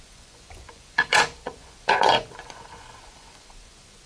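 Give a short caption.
Plastic housing of a cordless LED work light being handled and opened by hand: light clicks and a brief rustle.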